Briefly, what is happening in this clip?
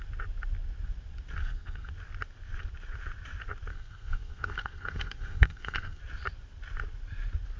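Wind noise on the microphone, with irregular crunching and rustling from footsteps and movement over snow.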